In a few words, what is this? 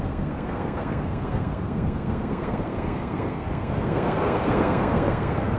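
ocean surf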